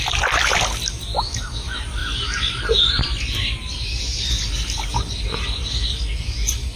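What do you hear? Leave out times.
Hands splashing and sloshing in shallow muddy water while groping for carp in the mud, in irregular splashes.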